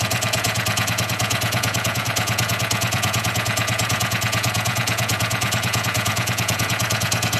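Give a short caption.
Predator 212cc Ghost single-cylinder kart engine idling with an even pulsing beat, its clutch and drive chain rattling as it runs. The engine is vibrating badly, and the owner suspects some sort of clearance or crank problem behind the noise.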